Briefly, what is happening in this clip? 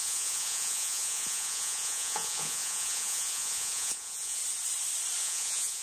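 Grated raw papaya frying in hot mustard oil in an aluminium kadai, stirred with a spatula.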